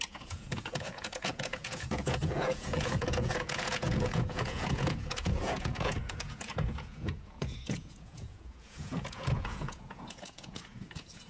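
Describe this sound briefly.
Hard plastic dashboard trim of a Renault Twingo being handled and prised apart.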